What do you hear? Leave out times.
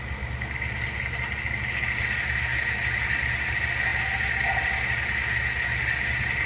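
Sound from the Tsunami DCC sound decoder in a brass Sn3 K-27 model steam locomotive, played through its small speaker.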